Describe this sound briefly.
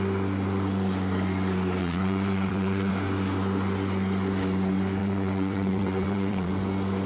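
EGO LM19 47 cm cordless battery lawnmower running steadily while cutting grass, a constant low electric-motor hum that holds one pitch throughout.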